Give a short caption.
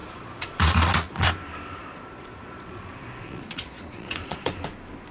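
Small blaster parts and a screwdriver clicking and knocking together as they are handled during assembly.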